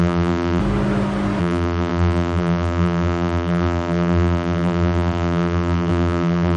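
Midea front-loading washing machine in its final spin cycle: the drum spinning at speed with a steady motor hum and whir.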